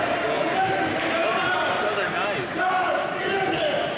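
Basketball game sounds in a gym: a ball bouncing on the hardwood court, with voices carrying through the echoing hall.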